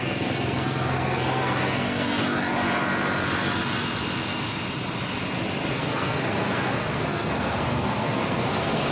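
A steady engine drone that swells twice, about two seconds in and again near the end, as a motor passes.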